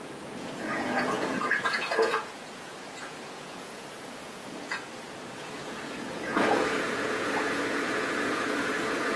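Bosch dishwasher drain pump starting with a short gurgling burst of water, stopping, then about two-thirds of the way through starting again and running steadily. This start-stop running is the fault being shown: the pump keeps cutting out while there is water in the sump instead of pumping it all away.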